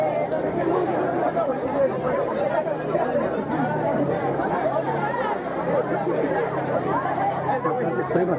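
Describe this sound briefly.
Crowd of teenagers chattering, many voices talking at once with no single voice standing out, over a steady low hum.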